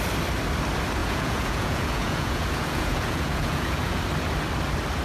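Steady outdoor seaside ambience: an even hiss with a low rumble, from wind and the sea against the rocks.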